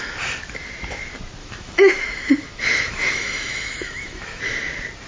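A kitten scuffling with a plush toy on fabric: soft rustling and pawing, with two sharp louder sounds about half a second apart a little over one and a half seconds in.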